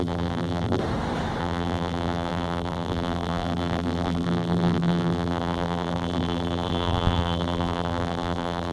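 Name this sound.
ambient noise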